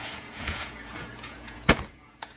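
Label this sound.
water tap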